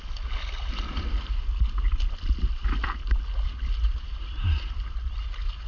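Water lapping and sloshing around a stand-up paddleboard, with a steady low wind rumble on the microphone. Two sharp splashes or knocks come about two and three and a half seconds in.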